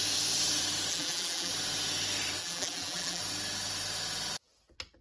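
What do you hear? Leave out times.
Belt grinder running with its electric motor humming as a pinned knife handle block is ground against the sanding belt, the hissing grind swelling and easing as the piece is pressed on and shifted.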